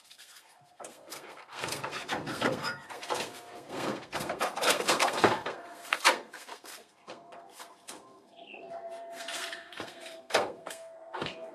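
Plastic tub assembly of a top-loading washing machine being lifted out of its sheet-metal cabinet: a run of scrapes, rubs and knocks, loudest around five to six seconds in, then a few scattered knocks.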